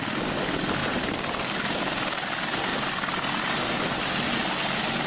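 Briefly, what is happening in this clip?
AgustaWestland Apache AH Mk.1 attack helicopter on the ground with its rotors turning, its twin Rolls-Royce Turbomeca RTM322 turboshaft engines and main rotor running steadily at close range.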